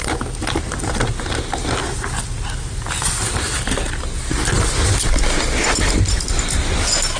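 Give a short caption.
Corgi puppy rummaging in a tight corner.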